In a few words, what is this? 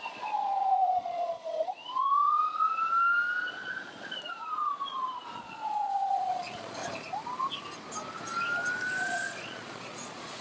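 siren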